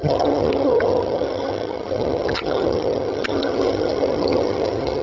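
Sea water sloshing and gurgling inside a sea cave, with a few sharp clicks just after the start and another about two and a half seconds in.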